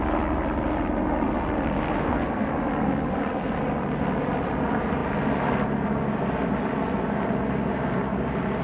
Soundscapes > Urban
Splott - Helicopter Flyby Birds Rumbles - Splott Beach
wales, splott, fieldrecording